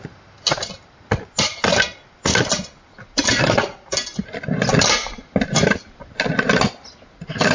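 Shovel and hoe blades scraping and scooping stony dirt in a rapid series of short strokes, with metal clinking against gravel and stones.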